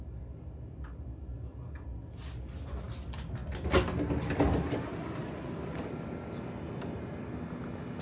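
Commuter train's sliding doors opening: a few clicks, then a short loud rush about three and a half seconds in, over the low rumble of the carriage.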